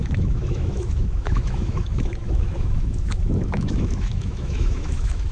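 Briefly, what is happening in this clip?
Kayak paddle blades dipping and splashing in a fast river current, with wind rumbling on the microphone.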